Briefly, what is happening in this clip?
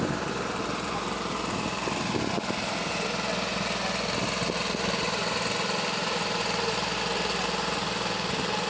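Diesel engines of heavy construction machinery running steadily.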